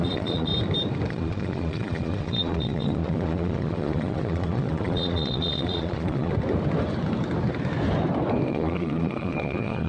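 Steady wind rushing over the microphone with the running noise of a vehicle following a two-horse racing cart on a paved road, interrupted three times by short bursts of a rapid high-pitched beeping, and a brief high steady tone near the end.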